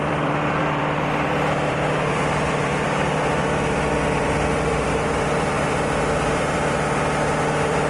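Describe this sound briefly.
4JB1T four-cylinder turbodiesel engine of a fire-hydrant pump set running steadily and loudly, still warming up from a cold start.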